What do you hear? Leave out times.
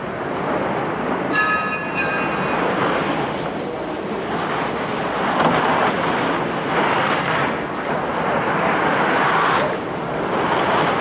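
Continuous rough scraping and rustling of plastic water kegs dragged on ropes over brick paving, heard close up through jacket fabric rubbing over the microphone.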